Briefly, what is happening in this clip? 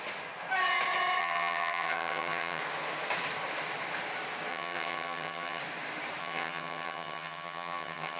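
Heard from inside a moving passenger train: steady rolling noise with wheels clicking over the rail joints.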